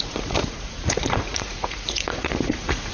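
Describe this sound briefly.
Mouth sounds of someone eating candy: irregular sharp clicks and crunches as it is bitten and chewed.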